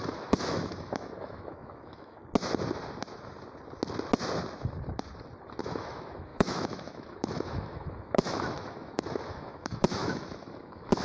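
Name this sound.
fireworks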